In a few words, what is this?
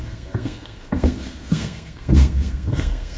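footsteps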